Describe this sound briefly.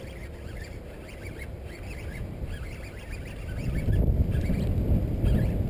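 Birds calling in a steady run of short high chirps.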